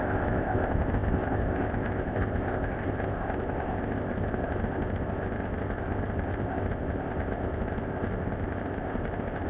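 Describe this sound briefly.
Mountain bike tyres rolling steadily over a gravel path with a fine crackle, mixed with wind rumble on the microphone.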